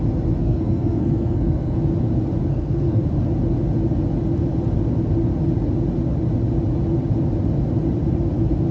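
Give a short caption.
Steady cabin drone inside a Boeing 737-800 in flight: the CFM56-7B engines and airflow, heard from a window seat as a loud, even low rumble with a fainter hiss above it.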